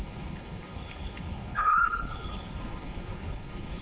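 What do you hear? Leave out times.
An owl calling.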